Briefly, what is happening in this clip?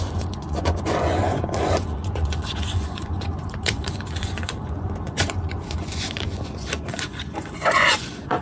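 Paper and a thin adhesive film sheet being handled, slid, rubbed and peeled by hand.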